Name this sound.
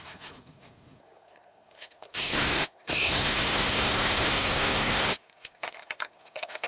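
cat, circular saw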